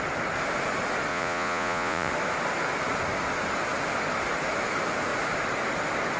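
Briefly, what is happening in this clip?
Heavy rain pouring down steadily: a loud, even hiss of downpour with no let-up.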